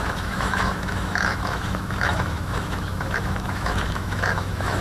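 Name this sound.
footsteps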